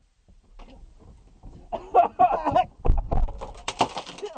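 People climbing into a car and its doors thudding shut, with heavy thuds a little past halfway and a sharp knock near the end, alongside a brief voice-like sound.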